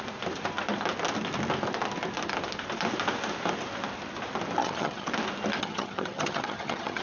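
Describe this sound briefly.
A large flock of gulls bathing and moving about in shallow water: a steady, dense crackle of splashing and flapping mixed with bird calls.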